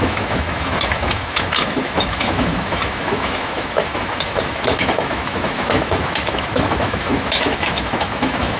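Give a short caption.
Irregular light metallic clicks and taps from a motorcycle's aluminium stator cover being fitted by hand onto the engine case.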